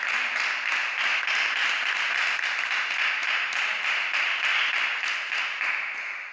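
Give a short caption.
Applause.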